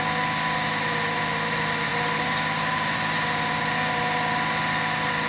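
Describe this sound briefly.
Rotary piling rig's engine and hydraulics running steadily with a constant whine while its kelly bar turns the auger down into the ground.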